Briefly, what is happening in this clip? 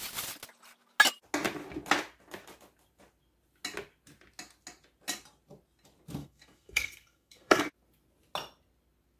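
Tap water running into a stainless steel bowl as chickpeas are rinsed by hand.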